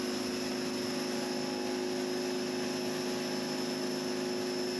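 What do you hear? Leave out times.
Electric pressure washer running and spraying water during a car wash: a loud, steady motor hum over the hiss of the spray.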